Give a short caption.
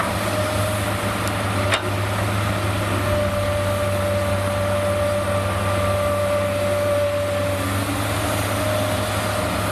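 Komatsu PC210LC-8 crawler excavator working: a steady diesel engine drone, with a hydraulic whine that dips and rises in pitch as the boom and bucket move. A few sharp knocks come as bucket loads of soil and stones drop into the steel body of a Kamaz dump truck.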